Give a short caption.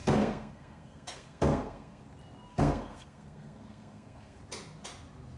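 Hands and fists banging against a stairwell wall: five loud thuds at uneven intervals with fainter taps between, each echoing briefly in the narrow stairwell.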